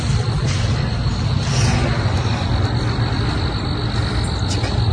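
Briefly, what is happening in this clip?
Crickets chirping in a steady high trill, over a low steady rumble.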